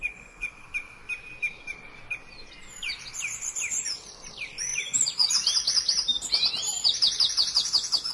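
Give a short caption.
Songbirds singing, several overlapping songs of rapid high trills and short whistled notes, coming in bouts with brief lulls.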